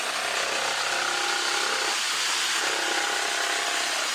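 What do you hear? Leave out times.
Electric jigsaw running as its blade cuts around a plastic bucket near the base.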